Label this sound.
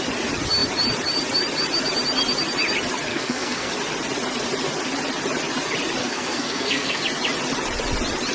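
stream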